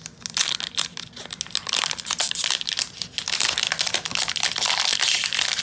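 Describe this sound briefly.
Foil trading-card booster pack being torn open and crinkled by hand.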